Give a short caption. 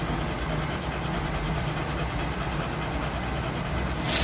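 Dog in labour panting steadily over a constant low hum.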